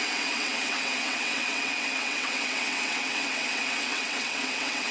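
Single-speed countertop blender running steadily at full speed, blending a fruit smoothie with ice cubes in the jar. A loud, even motor whine that does not change in pitch.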